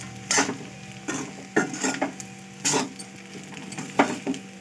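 A spatula scraping and knocking against a kadhai as sabudana khichdi is stirred, in short irregular strokes about every half second to second, over faint sizzling in the pan.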